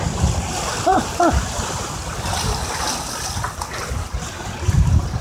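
Wind buffeting the microphone in uneven gusts, heaviest near the end, with two short pitched calls in quick succession about a second in.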